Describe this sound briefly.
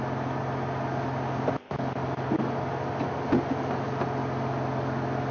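Safari vehicle's engine idling steadily.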